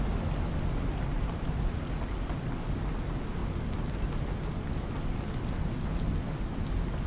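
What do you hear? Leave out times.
Hard, near-freezing spring rain falling steadily, with many single drops ticking on nearby surfaces.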